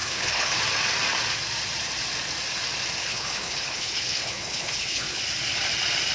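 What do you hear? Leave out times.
Water jet from a hose spraying onto a concrete floor and brick wall as a pen is hosed down: a steady hissing splash.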